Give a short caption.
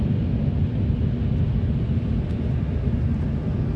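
Touch-free automatic car wash's blower dryers running, a loud steady low rumble heard from inside the car's cabin during the drying stage.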